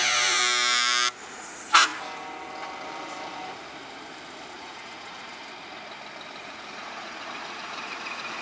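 Truck air horn blown in one long blast of nearly two seconds, then a short toot about half a second later. After that a Scania truck's diesel engine runs as the truck approaches, growing louder near the end.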